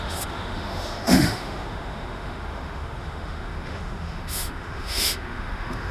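Steady low rumble of riding on a Segway Mini along a street sidewalk, with traffic fading away at the start. About one and a half seconds in comes one short sound falling in pitch, and near the middle two brief hisses.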